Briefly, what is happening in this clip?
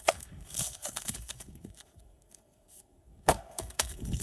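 Axe splitting ponderosa pine rounds: about six loud, sharp strikes at uneven intervals, with quieter knocks between them.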